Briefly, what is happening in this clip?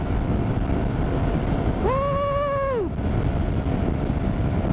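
Honda GTR 150 motorcycle running at riding speed, its engine mixed with a steady low rumble of wind and road noise.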